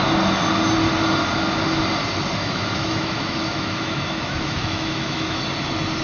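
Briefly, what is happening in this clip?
Bombardier Flexity 2 light-rail tram passing.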